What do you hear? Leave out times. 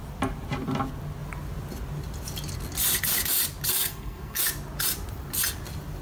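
Aerosol can of silicone spray giving about six short sprays in quick succession, lubricating a new rubber grommet before it is pushed into its hole.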